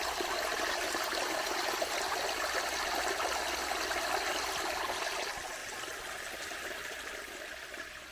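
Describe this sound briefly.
Forest stream running over a small weir.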